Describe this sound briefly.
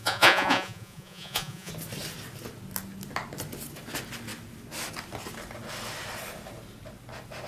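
Handling of a microphone kit's product box: scattered taps and clicks, a few sharper knocks, and rubbing and scraping as the box is turned over and worked at.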